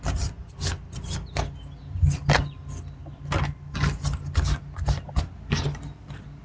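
A deck of tarot cards being shuffled by hand: an irregular run of short, sharp card clicks and slaps, about two a second, with a faint steady low hum underneath.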